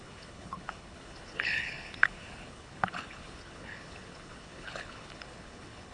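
Sea water lapping and splashing against a camera held at the surface: a faint steady wash with a few sharp little water clicks, and a brief splash about one and a half seconds in.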